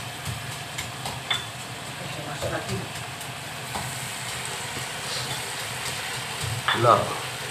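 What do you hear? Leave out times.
Curry paste and gravy sizzling steadily in a wok.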